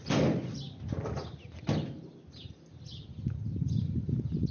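A large black cloth being shaken out, snapping sharply twice, about half a second and one and a half seconds in. Small birds chirp throughout in short, falling peeps.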